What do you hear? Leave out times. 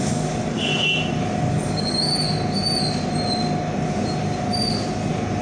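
Steady low hum with a faint held tone, broken by scattered light clicks and a few brief high squeaks as a cake turntable is turned by hand.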